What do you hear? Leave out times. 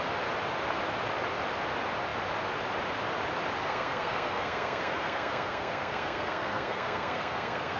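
Mountain river rushing over rocks: a steady, even rush of water.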